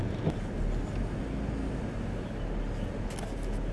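A vehicle driving, heard as a steady low rumble of road and engine noise.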